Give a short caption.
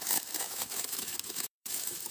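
Honeycomb kraft paper packing wrap being crumpled and handled while unpacking a parcel: irregular rustling and crinkling in spurts, broken by three short, abrupt silent gaps.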